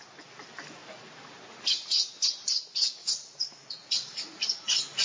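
A quick series of short, high-pitched chirping calls, about three or four a second, starting about one and a half seconds in.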